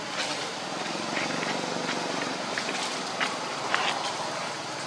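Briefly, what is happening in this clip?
Outdoor forest-floor ambience.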